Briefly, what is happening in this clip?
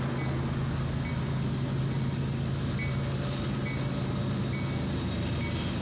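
CSX freight train approaching behind GE Evolution-series diesel locomotives, their engines a steady low drone under a general rumble.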